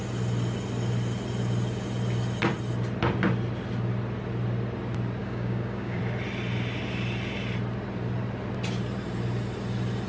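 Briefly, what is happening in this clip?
Steady low hum of a rolled-ice-cream machine's cold plate refrigeration unit, its level pulsing gently.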